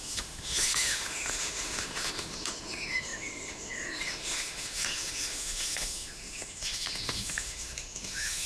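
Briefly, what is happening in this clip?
A sheet of origami paper being handled and folded, with rustles and sharp crinkling clicks now and then as folds are pressed down. Birds chirp throughout in the background.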